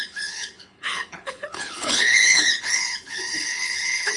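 A pet bird inside a cardboard box letting out harsh, shrill calls, the longest drawn out for about a second and a half from about two seconds in: an angry freak-out, which the owner puts down to the bird being hormonal.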